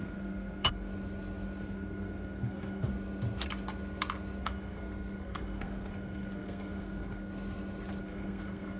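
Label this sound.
seasoning shaker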